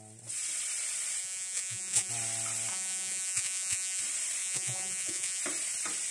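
Tomato wedges going into hot oil with sautéing onion and garlic in a nonstick frying pan, setting off a loud, steady sizzle that starts suddenly about half a second in. A metal ladle stirs and clicks against the pan near the end.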